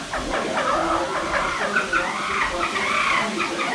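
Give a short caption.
Several plain chachalacas calling at once: a dense chorus of rapid, overlapping chattering calls that never pause.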